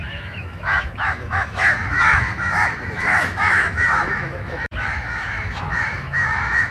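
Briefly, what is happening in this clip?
Birds calling in quick runs of repeated calls, in two long stretches, over a steady low background noise.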